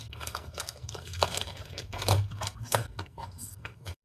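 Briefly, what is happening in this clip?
Irregular crinkling and light clicks of small parts and plastic packaging being handled on a workbench, as a replacement zener diode is readied for fitting.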